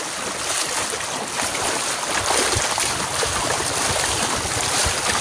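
Feet sloshing and splashing as several people wade through shallow water, an uneven run of splashy steps.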